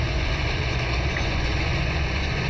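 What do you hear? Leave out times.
John Deere 6140R tractor's six-cylinder diesel running steadily under load while pulling a mounted reversible plough through the soil.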